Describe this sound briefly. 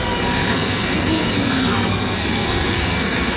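Steady outdoor background hum with faint, indistinct voices now and then.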